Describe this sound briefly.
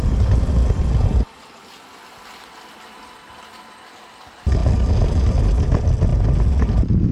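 Heavy rumble and rattle of a camera riding on a motorized Lego train rolling over plastic track.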